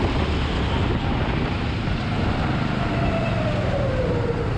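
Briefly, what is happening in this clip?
Honda GX270 single-cylinder four-stroke engine of a Rimo EVO6 rental kart running close to the microphone under load, its pitch rising and falling with the throttle through the corners.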